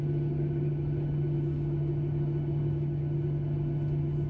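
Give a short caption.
Steady cabin drone inside a Boeing 737 taxiing to the gate after landing, with the engines at idle and the air conditioning running.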